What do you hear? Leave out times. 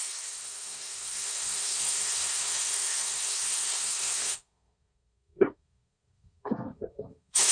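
Compressed air hissing out of an air line fed through a filter-regulator-lubricator, in five blasts.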